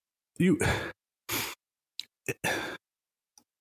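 A person sighing and breathing out into a close microphone twice after a spoken word, with a couple of short mouth clicks between the breaths.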